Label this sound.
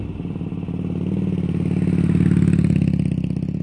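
motorcycle engine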